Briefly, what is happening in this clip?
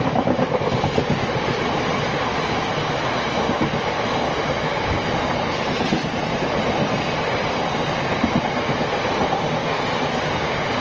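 A Class 66 diesel freight locomotive, with its two-stroke V12, approaches and passes with a steady engine whine that grows louder.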